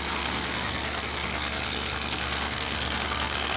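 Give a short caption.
Hawker Sea Fury's 18-cylinder radial engine running steadily at low power with the propeller turning.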